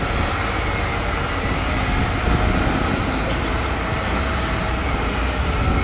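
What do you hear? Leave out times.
Diesel earthmoving machinery running with a steady low rumble, while a reversing alarm beeps at an even pace for much of the time.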